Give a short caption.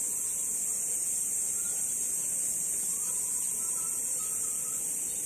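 Pressurised nitrogen hissing steadily out of an air-conditioner's service valve and charging hose: the 325 PSI leak-test charge being vented from the system before it is vacuumed.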